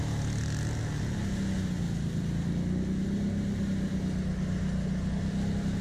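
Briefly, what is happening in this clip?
ATV engine running steadily.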